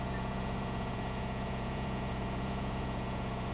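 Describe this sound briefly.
A sailboat's inboard diesel engine running steadily under way, heard from inside the cabin below deck as an even, low hum.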